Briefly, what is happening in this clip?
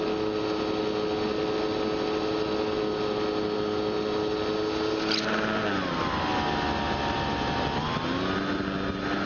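Onboard sound of a scale radio-controlled de Havilland Tiger Moth model's motor and propeller.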